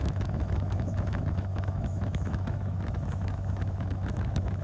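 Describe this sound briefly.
Parasail tow boat's engine running under way with a steady low drone, with wind noise on the microphone.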